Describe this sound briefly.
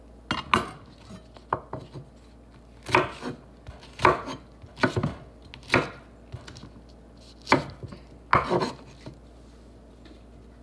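Kitchen knife slicing a firm vegetable into rounds on a wooden cutting board.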